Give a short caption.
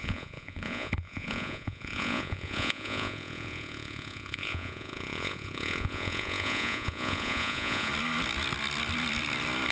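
Racing quad's engine revving up and down with the throttle, heard close from a helmet camera. Knocks and clatter from the rough track run through it.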